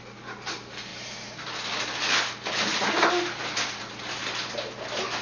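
Fabric and wrapping rustling as a fleece hoodie is shaken out and held up, in irregular swells loudest around the middle.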